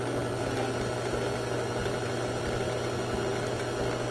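KitchenAid Classic stand mixer running at a constant speed, its flat beater creaming butter, sugar and eggs in the steel bowl: a steady motor hum.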